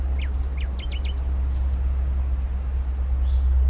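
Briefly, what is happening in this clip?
Small birds chirping and giving short rapid trills on and off, with a few sweeping calls, over a steady low rumble.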